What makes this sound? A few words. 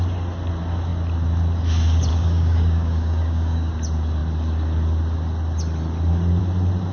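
hum, bird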